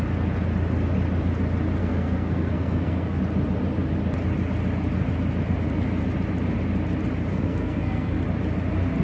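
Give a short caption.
Narrowboat's diesel engine running steadily under way as a constant low hum.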